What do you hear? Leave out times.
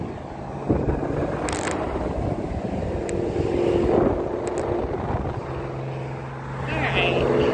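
Wind buffeting the microphone.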